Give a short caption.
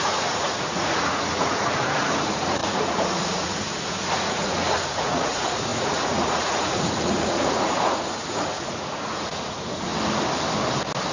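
High-pressure car wash lance spraying a car: a steady hiss of water jetting onto the bodywork, swelling and easing as the jet sweeps over the panels.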